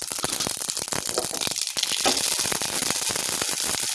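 Mustard seeds spluttering in hot coconut oil in a stainless steel kadai for a tempering: a dense crackle of sharp pops over a sizzle, growing a little louder about two seconds in.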